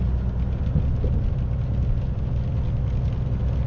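Heavy truck's engine running steadily at cruising speed, heard from inside the cab as a low drone, with an even hiss from the tyres on the wet road.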